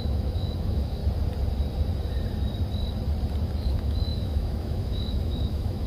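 Crickets trilling steadily in a high-pitched night chorus, over a constant low rumble.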